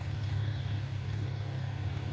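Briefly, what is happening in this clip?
Motorcycle engines idling steadily in stop-start traffic, a low, even engine note with no revving.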